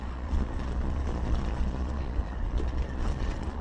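A moving car heard from inside the cabin: a steady low road-and-engine rumble with a noisy hiss of wind and tyre noise over it.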